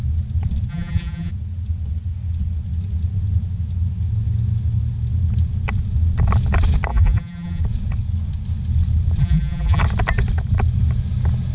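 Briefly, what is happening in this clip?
Low, steady rumble of a car driving on the highway, heard from inside the cabin, with a few short clicks scattered through it.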